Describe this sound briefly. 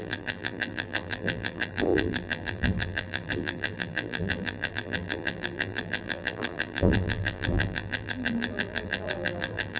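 Wind-up egg timer (Wrangler Blue Bell) ticking as its clockwork runs down.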